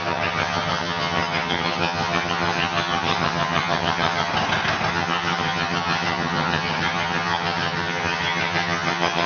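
2018 Harley-Davidson Forty-Eight's air-cooled 1200 cc V-twin idling steadily through Vance & Hines aftermarket pipes, with an even, loud pulsing beat.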